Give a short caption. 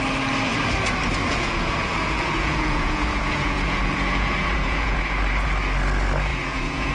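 Subaru BRZ's naturally aspirated 2.0-litre flat-four heard from inside the cabin under hard acceleration on track.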